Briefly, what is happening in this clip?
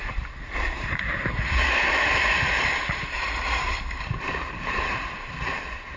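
Skis hissing and scraping over packed snow in a series of turns, the noise swelling with each turn, with wind buffeting the camera microphone underneath.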